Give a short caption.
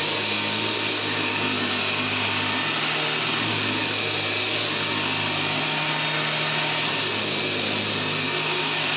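1954 Hoover Model 64 upright vacuum cleaner running steadily while pushed over carpet, its motor holding an even pitch and level throughout.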